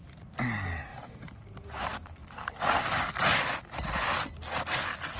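Asphalt roofing shingle scraping against the gritty shingles around it as a replacement shingle is pushed up into place under the course above, in several rough scraping strokes from about three seconds in, the last one the loudest.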